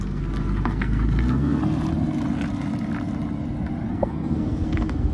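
Car engine running, its pitch rising about one and a half seconds in and then holding steady, with scattered light clicks.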